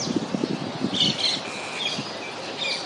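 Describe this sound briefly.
Several small birds chirping and trilling, with short high calls scattered throughout.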